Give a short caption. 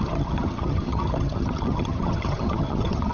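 Pedal-driven kayak under way: a steady rush of water along the hull.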